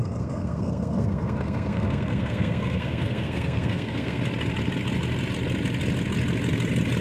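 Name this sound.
aircraft engine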